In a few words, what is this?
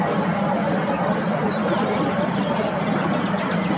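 bird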